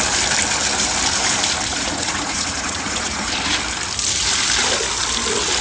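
Running water gushing steadily, as something is rinsed a second time to get it clean.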